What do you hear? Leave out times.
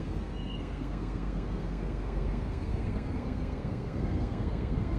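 Steady background rumble and hiss of a large indoor transit concourse, picked up by a hand-held phone microphone while walking, with a few faint short beeps, some of them as the fare gates are passed.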